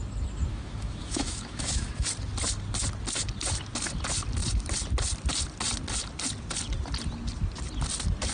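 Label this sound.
scrubbing brush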